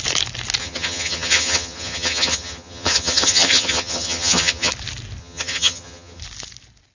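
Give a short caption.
A giraffe stripping and chewing leaves.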